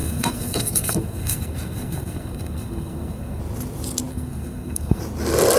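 Paper and a wooden ruler being handled on a desk: a few light clicks and taps in the first second, then near the end about a second of scratchy rustling as the ruler is held down and the pen comes to the paper.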